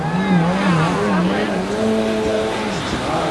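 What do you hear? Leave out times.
Jet ski engines running with a wavering pitch that rises and falls repeatedly, with gulls calling above them.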